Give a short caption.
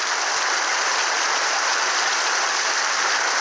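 Rain falling on tree leaves, a steady dense patter.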